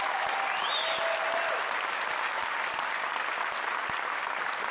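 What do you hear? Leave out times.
Audience applauding: a dense, steady patter of many hands clapping.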